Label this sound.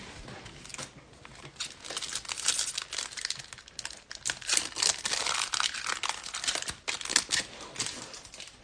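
card pack wrapper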